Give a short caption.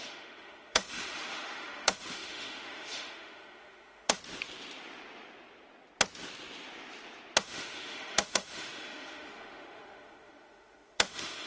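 A shot-timer start beep.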